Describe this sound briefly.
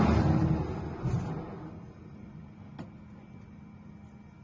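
Jet engine noise on a carrier flight deck during catapult launches.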